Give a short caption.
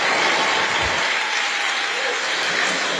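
A crowd applauding.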